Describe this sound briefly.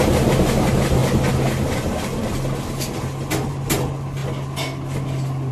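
Brandt washing machine running mid-cycle.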